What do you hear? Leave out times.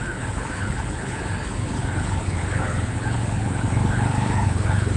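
Birds calling over and over in short, crow-like caws, over a steady high-pitched hiss.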